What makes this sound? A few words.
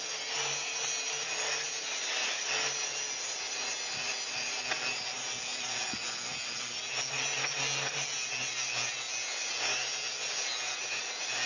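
angle grinder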